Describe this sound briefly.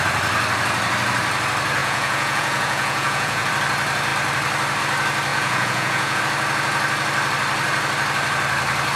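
Honda Shadow Spirit 750's V-twin engine idling steadily.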